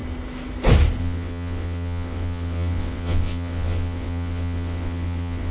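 Electric commuter train running on its line, heard from the cab: a steady low rumble with a constant hum. About half a second in there is one sharp knock, and lighter knocks follow around two and a half and three and a half seconds in.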